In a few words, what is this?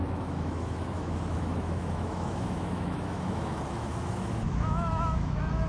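traffic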